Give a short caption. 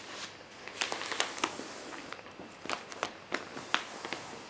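Newspaper pages being turned and smoothed by hand.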